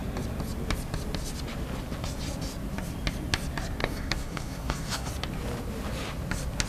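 Chalk writing on a blackboard: a quick, irregular run of sharp taps and short scrapes as symbols are written, over a steady low room hum.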